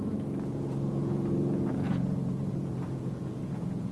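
A steady low engine hum with an even, pitched drone, swelling slightly in the middle and easing off again.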